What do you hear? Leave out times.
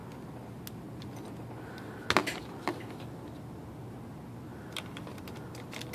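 Small metal parts of an IBM Selectric typewriter's mechanism clicking and tapping as a part is worked into place by hand and tool.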